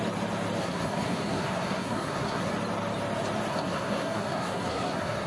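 John Deere tractor engine running steadily under load, with the PTO-driven rotavator of a super seeder churning through stubble and soil behind it.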